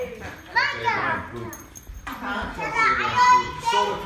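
Young children squealing and calling out as they play. One burst comes about a second in and another near the end.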